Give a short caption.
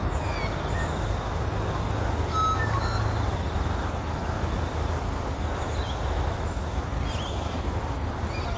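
Outdoor ambience.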